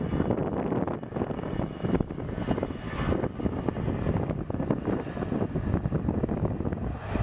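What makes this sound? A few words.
jet airliner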